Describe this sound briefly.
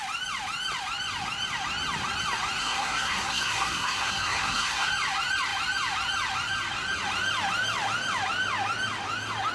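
Emergency vehicle siren from a London Fire Brigade fire investigation van on blue lights.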